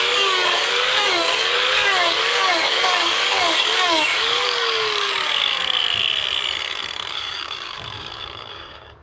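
Angle grinder with a wood-carving disc grinding out the hollow of a log, its motor pitch dipping and recovering as the disc bites into the wood. About four and a half seconds in it is switched off and winds down, its pitch falling until it stops near the end.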